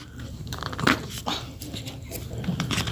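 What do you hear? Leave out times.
Homemade slime being stirred and worked in a plastic cup with a plastic spoon.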